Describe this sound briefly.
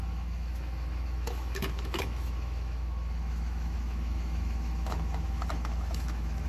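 Steady low rumble.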